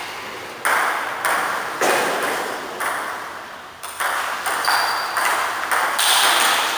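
Table tennis ball knocking on bats and table during a rally, each knock with a short ringing echo in the hall. A few spaced knocks come first, then quicker ones from about halfway through.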